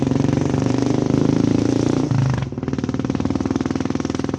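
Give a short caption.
Royal Enfield Classic 350's single-cylinder engine through an aftermarket Bazooka exhaust.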